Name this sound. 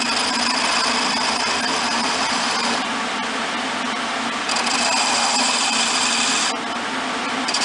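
wood lathe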